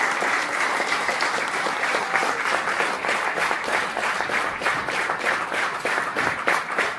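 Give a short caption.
Audience and choir applauding.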